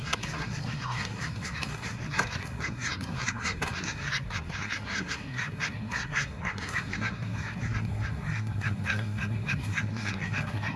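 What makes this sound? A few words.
duck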